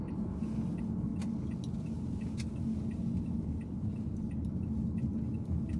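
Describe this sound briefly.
Inside a moving car: a steady low rumble of engine and road noise, with a few faint clicks and rattles.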